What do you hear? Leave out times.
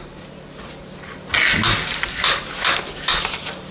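About eight light, sharp clicks and taps at irregular intervals from the plastic controls and housing of a T-fal deep fryer being handled.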